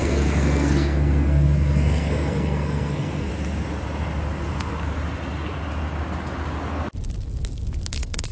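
A motor vehicle's engine runs close by, a steady low hum that is loudest about one and a half seconds in and then eases off. It cuts off abruptly about seven seconds in, and a small fire of dry branches takes over, crackling with many quick, sharp pops.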